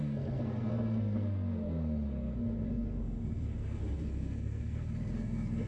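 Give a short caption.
Drift car's engine heard from inside the cabin, revving hard and repeatedly rising and falling in pitch.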